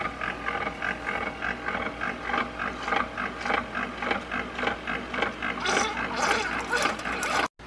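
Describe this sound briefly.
Top-loading washing machine running: a steady low motor hum with scattered clicks.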